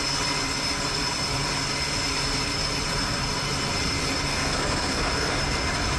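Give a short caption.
Jet aircraft engines running on an aircraft carrier flight deck: a continuous rushing noise with steady high-pitched whines.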